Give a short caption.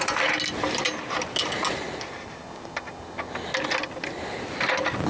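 Clicks and light metallic clatter from a folded metal camping table as its frame-locking pins are worked, in several short bouts with pauses between.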